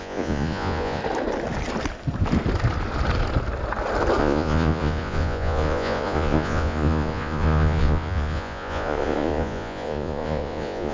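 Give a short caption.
Wind rushing over the camera microphone on a moving mountain bike, with the rumble of the tyres on the trail and a few short knocks from the bike going over bumps.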